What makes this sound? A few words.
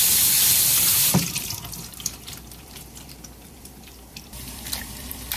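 water tap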